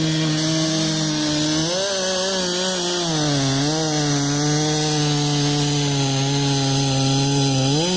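Gasoline chainsaw running at full throttle while bucking a felled tree trunk into rounds. Its engine note sags briefly under the load of the cut about three and a half seconds in and again near the end.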